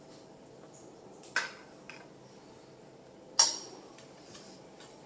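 A metal spoon clinks twice against a small glass, about two seconds apart, the second clink louder and ringing, as soaked basil seeds are spooned in.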